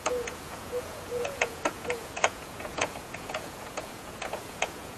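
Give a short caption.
Rubber door weatherstrip being pulled off its metal flange by hand: a string of small clicks and snaps.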